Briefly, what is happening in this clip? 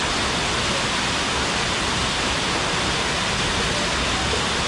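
Waterfall pouring steadily: a constant, even rush of falling water.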